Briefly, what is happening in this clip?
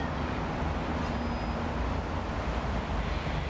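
Steady outdoor city background noise with a heavy low rumble, like traffic or wind on the microphone.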